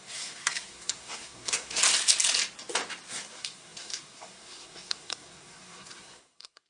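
Crepe paper rustling and crinkling as petals are handled, with scattered small clicks and taps; loudest about two seconds in, then quieter, and cutting off suddenly near the end.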